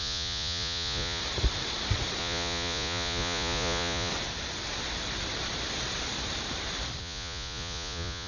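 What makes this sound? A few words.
breathing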